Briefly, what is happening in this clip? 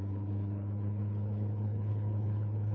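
Opel Insignia 2.0 CDTi four-cylinder diesel, fully warmed up, heard from inside the cabin while its revs are raised from idle to about 3000 rpm.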